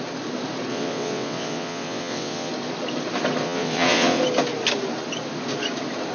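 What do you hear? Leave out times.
Heavy-equipment diesel engine running steadily, heard from inside the loader's cab, with a few sharp metal knocks.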